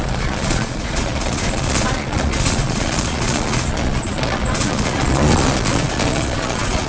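City bus running, heard from inside the cabin: steady engine and road noise, with one loud thump about five seconds in.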